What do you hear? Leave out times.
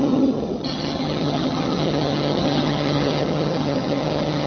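JCB tracked excavator working.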